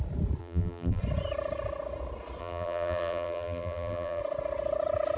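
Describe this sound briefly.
Sendaren kite hummer on a flying kite.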